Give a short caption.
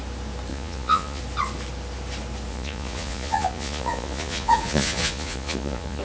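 Whippet puppy whimpering in short, high squeaks.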